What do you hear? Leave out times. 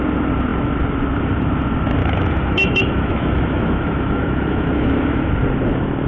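Motorcycle engine running steadily under way, with wind and road noise rushing over the bike-mounted microphone.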